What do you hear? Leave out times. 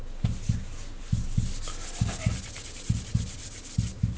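Nitrile gloves being pulled on.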